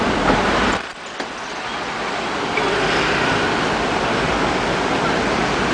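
Steady outdoor city ambience: a loud, even wash of noise. It drops out sharply about half a second in and builds back up over the next second or two.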